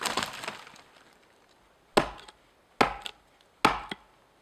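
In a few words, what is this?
axe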